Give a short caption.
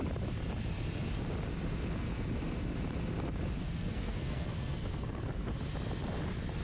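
Kawasaki Z900RS Cafe's inline-four engine running on the move, under heavy wind noise on the microphone.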